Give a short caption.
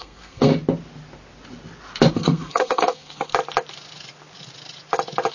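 Plastic parts of a Dyson DC62 stick vacuum, its rear cover and clear dust bin, being handled and wiped with a cloth.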